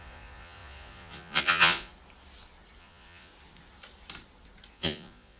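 A quick cluster of three or four sharp knocks about one and a half seconds in and a single knock near the end, over a low steady hum.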